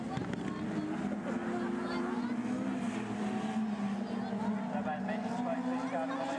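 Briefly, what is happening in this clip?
Dwarf racing cars' motorcycle-derived engines running at speed around a dirt oval, several engine notes slowly rising and falling as the cars lap, with a steadier engine drone underneath.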